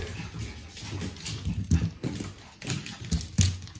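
Light, irregular footsteps on a wooden floor: a Shiba Inu puppy's paws tapping as it trots, along with a person's steps.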